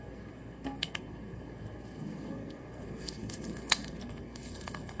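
Small card-and-plastic microSD card packet being handled and opened by hand, crinkling with scattered sharp clicks and ticks; the loudest click comes about four seconds in.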